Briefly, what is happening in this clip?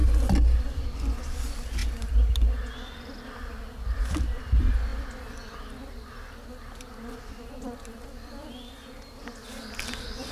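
Swarming gnats buzzing close around the microphone in a steady hum.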